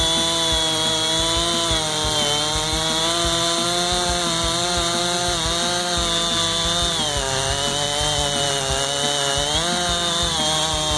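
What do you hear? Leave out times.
Stihl MS660 two-stroke chainsaw with its stock factory cylinder running flat out while bucking a large red oak log, the engine pitch dipping and recovering several times as the chain works through the cut.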